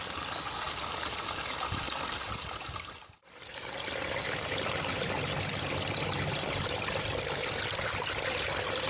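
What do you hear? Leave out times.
Small shallow stream trickling steadily over stones and leaf litter.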